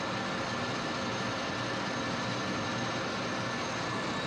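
1941 Axelson engine lathe running with the power feed engaged: a steady whir of motor and gearing, with a few constant whining tones from the gear train.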